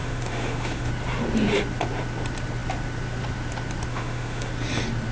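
A few light, irregular computer mouse clicks over a steady low hum, with one sharper click a little before the middle.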